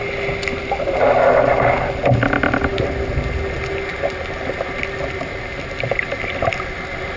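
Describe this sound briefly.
Muffled underwater sound picked up through a camera housing on a speargun, with scattered knocks and rustles from handling the gun.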